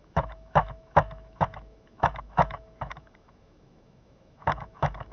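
Pileated woodpecker pecking at suet in a wire cage on the feeder: a run of sharp knocks, about two or three a second, several leaving a brief ringing tone, then a pause and three more knocks near the end.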